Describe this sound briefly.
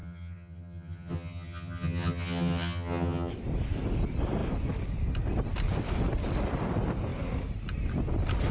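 Wind buffeting the microphone of a mountain biker's camera on a fast descent down a dirt singletrack, mixed with tyre rumble on the dirt.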